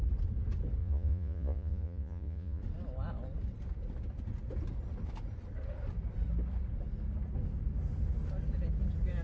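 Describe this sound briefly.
Inside a camper van driving on a gravel road: a steady low rumble of tyres and engine.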